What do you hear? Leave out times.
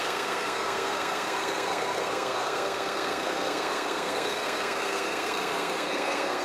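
Engine of a tracked farm vehicle (an AP1 crawler) running steadily at an even speed while it drives.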